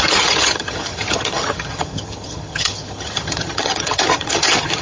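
Hands handling parts and a plastic bag: irregular rustling and crinkling with scattered light clicks, and one sharp click a little under three seconds in.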